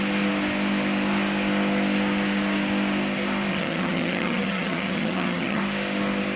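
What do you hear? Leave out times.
A steady machine hum, several fixed tones over a low drone, under a constant hiss, unchanging throughout.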